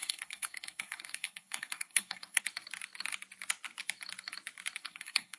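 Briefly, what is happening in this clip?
Fast, continuous typing on an LTC NB1041 Pro mechanical keyboard with stock Huano Red linear switches, thick ASA-profile PBT keycaps and silicone dampening.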